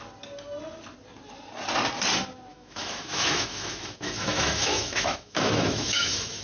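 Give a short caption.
Packaging being cut and pulled off a pedestal fan's stand pole with a knife: scraping and rustling of card and plastic wrap.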